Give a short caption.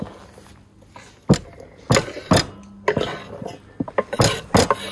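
Kitchen knife chopping onions on a wooden cutting board: irregular sharp knocks, some in quick pairs.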